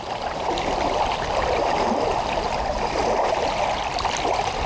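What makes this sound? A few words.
waves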